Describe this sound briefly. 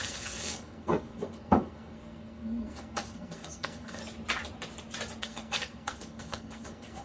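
Tarot cards being shuffled and handled.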